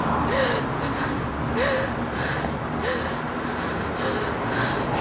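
A woman sobbing: ragged gasping breaths about twice a second, with a brief whimper three times.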